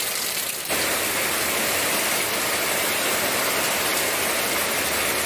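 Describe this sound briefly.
Heavy rain falling steadily, with water streaming off the roof edges and splashing onto wet paving.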